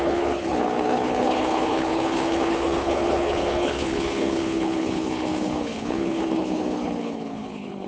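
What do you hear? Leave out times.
Honda CBR250RR's parallel-twin engine through an aftermarket R9 GP SS exhaust, under way: it revs up and shifts up through the gears, with a short dip in pitch at each change.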